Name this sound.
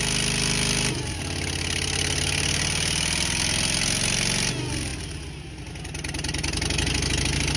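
motorcycle engine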